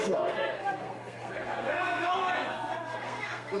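Chatter of several people talking at once in a large room.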